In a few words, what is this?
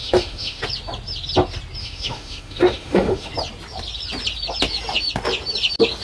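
mortar and pestle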